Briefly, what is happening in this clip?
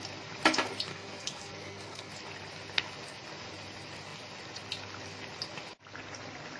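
Battered stuffed chillies deep-frying in hot oil in a steel kadhai: a steady sizzle full of small pops and crackles. A few sharper taps come from the steel slotted spoon in the pan.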